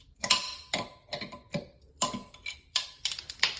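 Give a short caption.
A 5/8 wrench clicking against a plastic toilet-seat mounting nut as it is turned in short strokes.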